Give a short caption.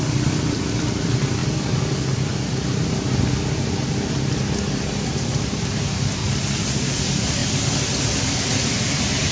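A steady low mechanical hum under a constant hiss.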